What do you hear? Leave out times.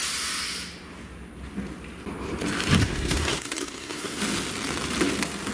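Plastic protective film crinkling and rustling as it is peeled off a race car's body panels, with a few knocks.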